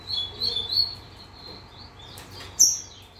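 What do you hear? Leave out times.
Several caged songbirds calling.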